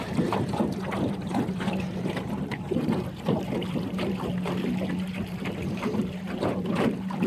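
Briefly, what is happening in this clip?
Small aluminum boat under way: water splashing and lapping against the hull, over a steady low motor hum.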